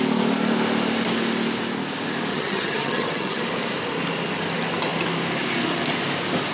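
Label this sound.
street ambience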